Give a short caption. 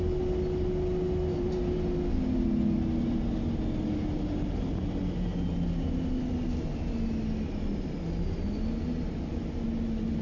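Alexander Dennis Enviro200 MMC single-deck bus heard from inside while on the move: the diesel engine and drivetrain run under steady road noise, with the engine note repeatedly rising and falling.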